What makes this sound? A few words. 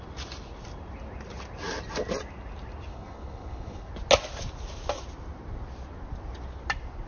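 hand saw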